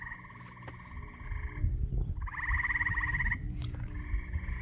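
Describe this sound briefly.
A run of buzzing, rapidly pulsed trilling animal calls, about eight of them.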